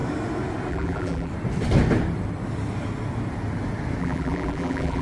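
Interior sound of a Montreal Metro AZUR rubber-tyred train pulling out of a station and picking up speed, a steady running rumble with one brief loud thump about two seconds in.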